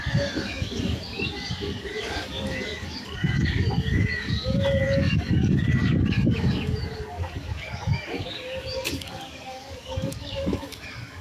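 Birds chirping, with short low cooing notes repeating now and then. Bursts of low rumble come and go, loudest about three and a half to six and a half seconds in.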